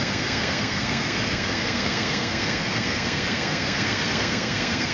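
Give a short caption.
Steady in-flight cabin noise inside a Boeing 787-8, the rush of airflow over the fuselage together with the drone of its Rolls-Royce Trent 1000 engines, unbroken throughout.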